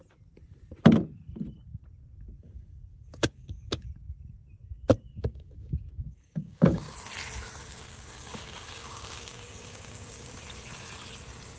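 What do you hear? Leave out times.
A few sharp knocks and clicks.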